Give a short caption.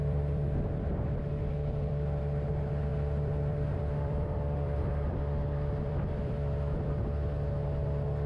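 A pontoon boat's motor running under way at steady cruising speed, with wind on the microphone.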